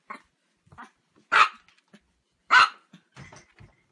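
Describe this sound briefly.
Chihuahua barking in short, sharp barks.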